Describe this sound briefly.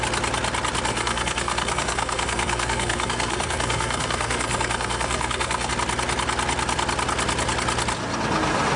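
International Harvester TD-20 crawler dozer's diesel engine running steadily on a test run after a clutch replacement.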